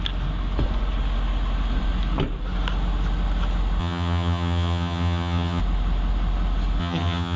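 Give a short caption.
Ford 6.7 L Power Stroke V8 turbodiesel idling steadily, heard from inside the truck's cab, with the hiss of the climate-control fan.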